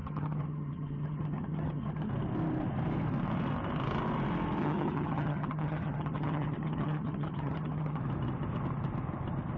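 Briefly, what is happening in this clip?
Motorcycle engine running under way.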